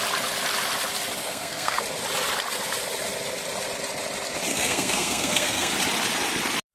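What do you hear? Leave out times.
Water gushing steadily out of an irrigation pipe and splashing into and over an aluminium pot as it fills.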